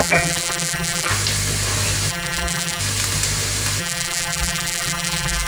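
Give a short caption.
Chopped onion, garlic and ginger strips sizzling in hot oil in a wok.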